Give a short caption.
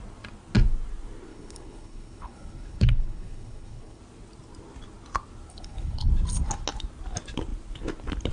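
Close-miked biting and chewing of green cherries.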